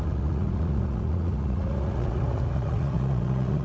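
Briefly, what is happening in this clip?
Cessna 182 Skylane's piston engine and propeller running at takeoff power during the takeoff roll, heard from inside the cockpit.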